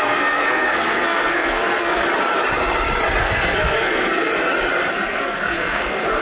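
A 1/10-scale RC rock crawler's 550 brushed motor and steel gears whining as it crawls, over a steady rush of creek water. There are a few low thumps about halfway through.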